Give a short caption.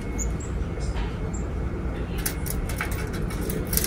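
Black-capped chickadees giving short, faint, high call notes at scattered moments, mixed with light sharp clicks and taps.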